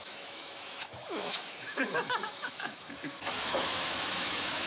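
Vacuum cleaner switched on about three and a half seconds in, then running with a steady rushing noise; a few knocks and handling sounds come before it starts.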